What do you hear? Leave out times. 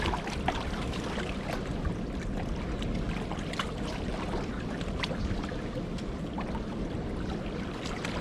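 Small sea waves washing and splashing among shoreline boulders: a steady wash broken by many small splashes and clicks.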